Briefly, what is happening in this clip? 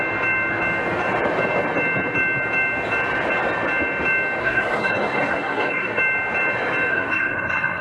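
COASTER commuter train's locomotive horn sounding the crossing pattern.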